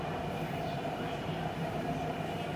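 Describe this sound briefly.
Taipei MRT Bannan line train running, heard from inside the passenger car.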